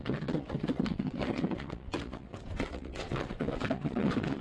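A dense, irregular run of knocks and thuds, several a second, on a small fishing boat.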